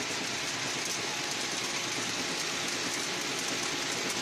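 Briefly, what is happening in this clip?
High-speed automatic toffee packing machine running steadily, a dense, even mechanical whir with faint hums under it.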